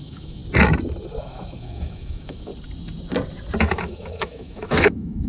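Sharp knocks on a fishing kayak, a loud one about a second in and another near the end, with a few lighter clicks between, over a steady wash of wind and water.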